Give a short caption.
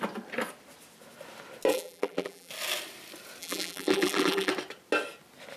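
Thermomix stainless-steel mixing bowl being unlocked, lifted out and tipped to empty freshly ground spelt meal into a plastic bowl: scattered metallic knocks and clatters.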